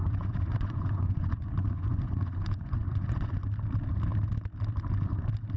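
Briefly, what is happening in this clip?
Mountain bike riding over a dirt trail, heard on a bike-mounted camera: a steady low rumble of wind on the microphone and tyres on dirt, with frequent small clicks and rattles from the bike.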